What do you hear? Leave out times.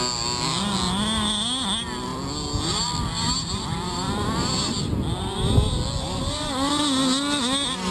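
Several 1/5-scale petrol radio-controlled cars racing, their small two-stroke engines buzzing and revving up and down in overlapping pitches.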